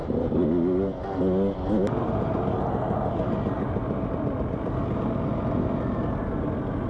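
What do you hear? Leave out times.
Dirt bike engine heard from the rider's helmet, revving up and down through the gears.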